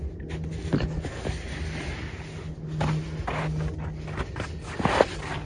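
Footsteps of a hiker walking on old snow, an uneven run of steps with the loudest about four and a half seconds in, over a faint steady low hum.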